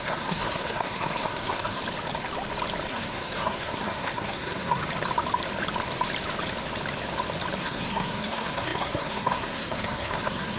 Steinbach, babbling brook, WLD - Steinbach, babbling brook
Steinbach, babbling brook, WLD